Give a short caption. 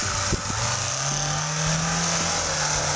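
Lada Niva's engine pulling hard through deep snow.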